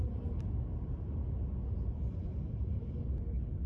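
Steady low rumbling background noise, with a couple of faint clicks about half a second in and near the end.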